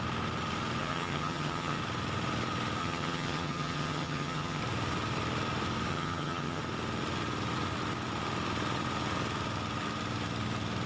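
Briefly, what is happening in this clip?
Engine-driven rice threshing machine running steadily, its small engine and spinning threshing drum making a constant drone with a steady high hum over it, while bundles of rice stalks are fed in.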